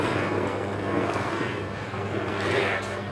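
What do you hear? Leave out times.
A powered wooden oil ghani (kolhu) running, its pestle turning in the wooden mortar and grinding copra to press out coconut oil. It makes a steady low machine hum under a rough, even grinding noise that swells slightly now and then.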